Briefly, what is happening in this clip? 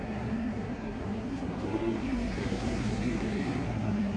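Red double-decker bus approaching and passing close by.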